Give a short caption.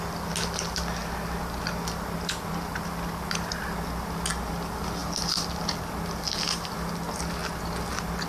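Close-mouthed chewing of crunchy raw salad vegetables: faint, scattered crunches and mouth clicks over a faint steady low hum.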